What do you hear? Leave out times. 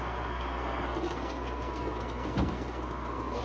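Truck-mounted concrete pump running steadily while it pumps concrete through its boom hose: a low engine drone with a steady high whine over it and a few scattered knocks.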